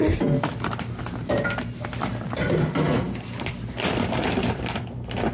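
Crinkling and rustling of a plastic dog-treat pouch as a hand reaches in for treats, a run of irregular crackles and light clicks that dies down near the end.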